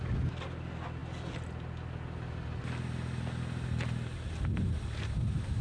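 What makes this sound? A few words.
tire air hiss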